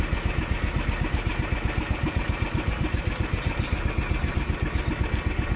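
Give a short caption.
Engine of a motorized outrigger boat running steadily, with a fast, even beat.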